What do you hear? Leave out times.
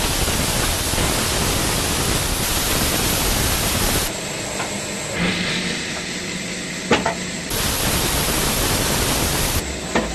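Woodworking machine running.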